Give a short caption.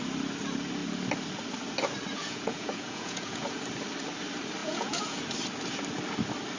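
Hands smoothing cotton fabric and laying a newspaper pattern on a table.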